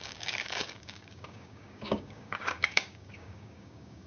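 Clear plastic bag crinkling as a handheld radio battery is unwrapped by hand, followed by a few sharp clicks about two to three seconds in.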